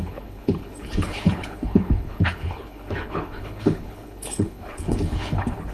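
Two bull terriers play-fighting on carpet: irregular panting and short breathy sounds, mixed with scuffling and knocks of paws and bodies.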